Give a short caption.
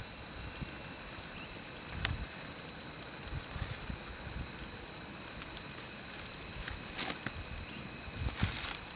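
Steady high-pitched drone of insects, with scattered soft thumps as peppers are handled on a banana leaf.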